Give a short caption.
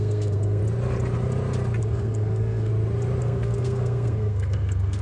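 Side-by-side UTV engine running steadily under way with a constant low drone, with light clicks and rattles from the vehicle over rough ground.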